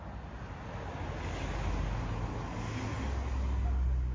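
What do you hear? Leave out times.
A car passing.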